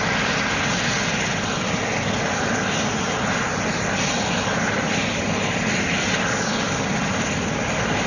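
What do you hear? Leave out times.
Large heavy-lift helicopter running on the ground at idle, its engines and slowly turning rotors making a steady noise with a thin high whine over it.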